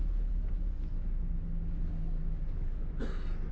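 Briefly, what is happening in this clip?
Steady low rumble of a moving London double-decker bus, engine and road noise heard from inside the cabin.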